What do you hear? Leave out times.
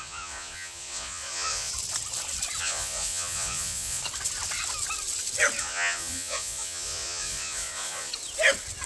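Free-ranging chickens clucking and calling with many short repeated notes.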